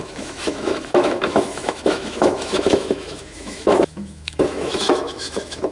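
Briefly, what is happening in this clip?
Sheet-metal heater box and new heater core being handled and fitted together by hand: rustling, scraping and light metal clicks and clunks.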